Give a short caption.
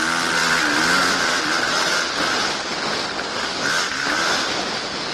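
Motocross dirt bike engine revving hard, its pitch rising and falling repeatedly as the throttle is worked, heard from the rider's helmet camera over a steady rush of wind noise.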